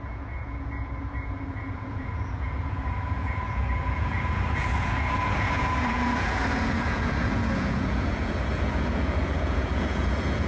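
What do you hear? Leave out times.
VIA Rail passenger train passing close by.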